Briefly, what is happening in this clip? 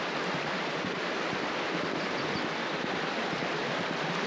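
Rushing stream water flowing over rocks, a steady, even hiss with no break.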